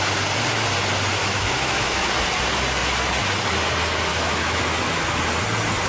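Small waterfall on a rocky creek, the water rushing steadily.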